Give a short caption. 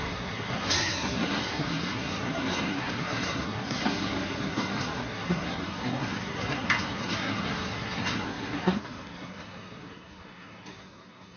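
Narrow-gauge freight hopper wagons rolling past.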